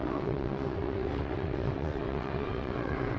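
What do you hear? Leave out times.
Indoor shopping-centre ambience: a steady low drone with faint, distant voices echoing in the large hall.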